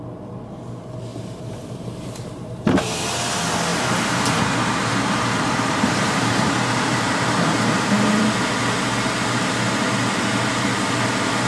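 A car's power window opening with a click about two and a half seconds in, after which the steady outside noise of car engines comes in louder than the quiet cabin hum before it.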